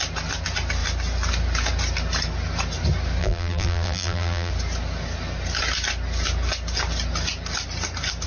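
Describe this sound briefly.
A deck of oracle cards being shuffled by hand: quick runs of crisp card clicks in two spells.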